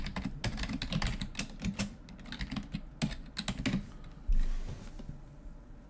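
Computer keyboard typing: a quick run of key clicks for about four seconds, then a single heavy low thump about four and a half seconds in.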